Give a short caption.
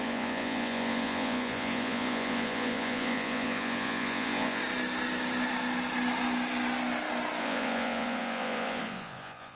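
Chevrolet Silverado's Duramax diesel engine at full throttle, pulling a weighted sled: a loud, steady drone with a high whine.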